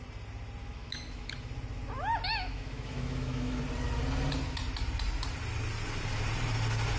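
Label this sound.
parrot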